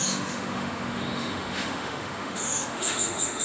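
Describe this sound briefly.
Small birds chirping: scattered short high calls.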